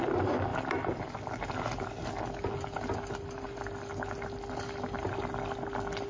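A pot of quinoa and squash bubbling at the boil, stirred with a wooden spoon, with one sharp knock about half a second in. A faint steady tone comes in about one and a half seconds in and holds.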